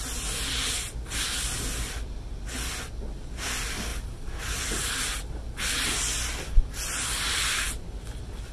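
A rag rubbing over a freshly stained wood-grain tabletop in repeated strokes, wiping off oil-based stain. Each stroke is a swishing hiss of about a second, with short pauses between them. There is one short, loud thump about six and a half seconds in.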